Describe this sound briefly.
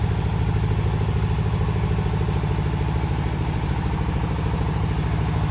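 A small engine running steadily at idle, a low, even, continuous drone with a fast regular pulse.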